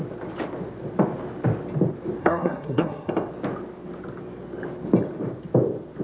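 Glasses and a bottle knocking and clunking on a wooden bar counter as drinks are served: a quick, irregular run of knocks, about fifteen in all, over a faint steady hum.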